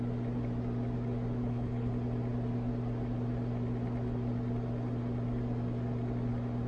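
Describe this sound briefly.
Steady electrical hum of running lab equipment, low and unchanging.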